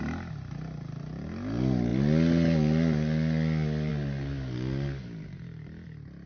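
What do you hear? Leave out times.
Small dirt bike engine revving up and down as it is ridden through mud and water.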